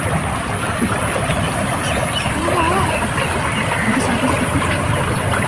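Steady rush of a shallow river, with small splashes as hands work a cloth fishing net in the water.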